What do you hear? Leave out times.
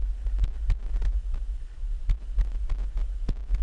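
Steady low rumble of wind buffeting an action camera's microphone, broken by many sharp knocks and rattles from the camera pole being handled and swung.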